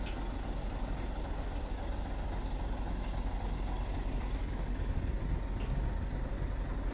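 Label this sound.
truck engine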